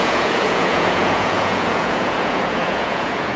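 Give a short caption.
Road traffic passing close: a car drives by.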